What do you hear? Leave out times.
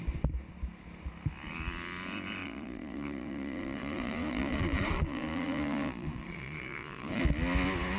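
Dirt bike engine revving up and dropping again and again as the bike is ridden around a motocross track, its pitch climbing and falling with each throttle run. It is heard from a helmet-mounted camera, with low thumps and rushing noise mixed in.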